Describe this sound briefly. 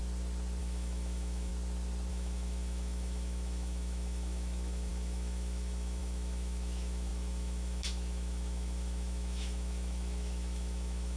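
Steady electrical hum.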